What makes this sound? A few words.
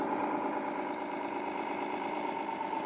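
RC bus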